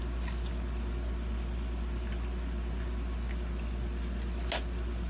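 A foam RC model warplane being handled and turned over: faint rustles and clicks over a steady low hum, with one sharp click about four seconds in.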